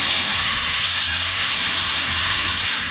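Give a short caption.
Motorcycle engine running at road speed under loud, steady wind rush on an onboard camera microphone.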